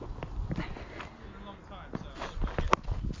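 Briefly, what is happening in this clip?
Cricket net practice heard from the batter's end: a run of sharp, irregular knocks from the leather ball pitching on the artificial turf, meeting the bat and hitting the netting, with footsteps between deliveries.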